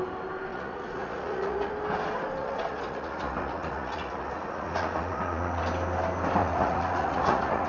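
Tobu 50050 series electric train heard from inside the car, its traction motor whine climbing steadily in pitch as the train gathers speed, over wheel rumble with scattered clicks from the rails.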